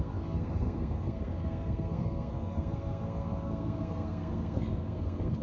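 Crane engine running steadily while the crane holds and lowers a frame of concrete railway sleepers.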